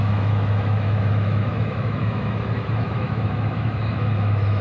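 A heavy diesel engine running steadily, a constant low drone that does not change speed.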